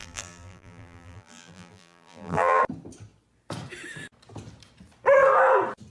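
A dog barks loudly twice, about two and a half seconds in and again near the end, with fainter noises between.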